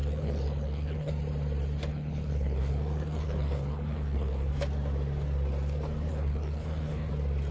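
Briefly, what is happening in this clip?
Off-road 4x4's engine running steadily at low revs in a low gear as it crawls up a rocky track, a constant deep drone heard from inside the cab.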